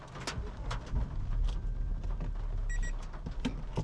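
Scattered sharp knocks of storm precipitation striking the car's roof and glass, which the driver isn't sure is hail, heard inside the car over a steady low rumble from the moving car.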